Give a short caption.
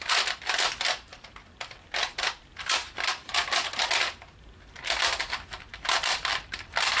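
3x3 Rubik's Cube turned one-handed at speed: bursts of rapid plastic clicking from the layer turns, broken by short pauses.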